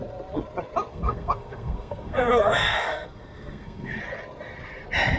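Strained, heavy breathing of an angler fighting a big shark on rod and reel: a loud gasping breath with a wavering groan about halfway through, and another sharp breath near the end.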